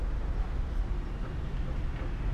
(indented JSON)
{
  "title": "cemetery, shirakawa, tokyo - wooden sticks, moved by wind",
  "date": "2013-11-10 16:59:00",
  "latitude": "35.68",
  "longitude": "139.80",
  "altitude": "6",
  "timezone": "Asia/Tokyo"
}